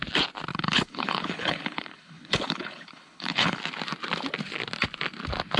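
Ice chisel striking and chipping ice at a fishing hole: about seven sharp, irregular blows, with crunching and cracking of ice between them.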